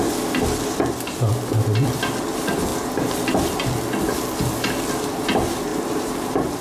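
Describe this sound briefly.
Chopped onions and shallots frying in hot oil in a stainless steel pan, a steady sizzle, with the spatula scraping and knocking against the pan at irregular moments as they are stirred.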